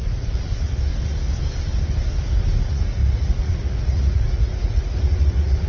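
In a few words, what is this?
wind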